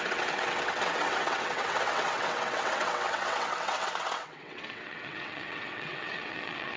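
Dozens of marbles rolling down wavy grooves in wooden tracks and clattering into the plastic beds of toy dump trucks, a dense continuous rattle. About four seconds in it drops to a quieter, duller rolling of marbles along the grooves.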